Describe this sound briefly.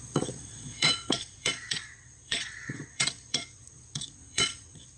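Steel spoon clinking and scraping against a ceramic plate while stirring a wet marinade paste: a dozen or so irregular sharp clinks, some briefly ringing, with soft scraping between them.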